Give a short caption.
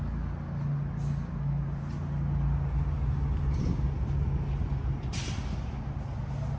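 Lamborghini Urus Performante's 4.0-litre twin-turbo V8 idling steadily through its standard Akrapovič exhaust.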